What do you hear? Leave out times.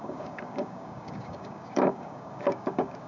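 Irregular metallic clicks and knocks as a 1996 Nissan Maxima's water pump is worked by hand up and out of its bore in the engine.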